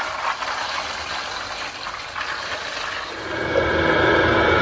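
Raw cashews pouring out of a metal bowl onto a perforated metal tray, a dry rattling hiss. About three seconds in, a steady machine motor starts to dominate, running with a level hum and whine.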